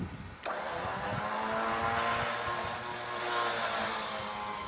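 Jeep's electric winch motor whining steadily as it hauls in its cable, dragging the stuck mower out of the swamp. It starts suddenly about half a second in.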